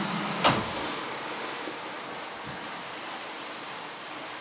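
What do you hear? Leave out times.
A sliding glass balcony door opening.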